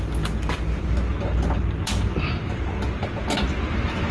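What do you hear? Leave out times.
Handling noise of 10 mm bolts being threaded by hand to mount a rear wiper motor on a liftgate's inner panel.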